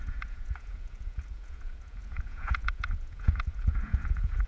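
Mountain bike riding down a rough forest trail: wind buffeting the microphone and a low rumble, with irregular knocks and rattles from the bike over roots and rocks, a cluster of sharper ones a little past halfway.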